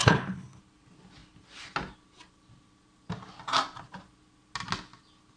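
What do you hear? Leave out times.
A printed card being handled on a desktop, laid down, turned over and smoothed by hand.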